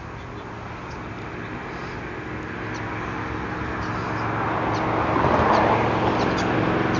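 Distant engine noise of a passing vehicle: a steady hum that grows gradually louder.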